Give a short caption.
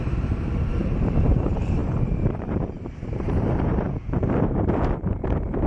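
Road and wind noise from a vehicle driving along a town street.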